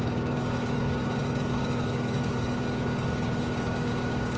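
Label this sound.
diesel engine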